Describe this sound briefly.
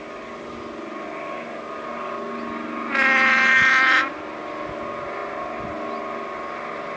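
Diesel locomotive working under power as it approaches.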